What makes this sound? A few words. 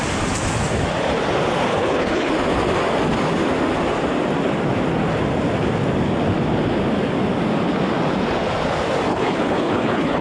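river rapids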